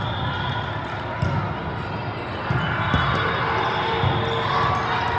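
Hubbub of a big indoor volleyball venue: balls thudding off hands and floors across several courts, with many overlapping voices of players and spectators.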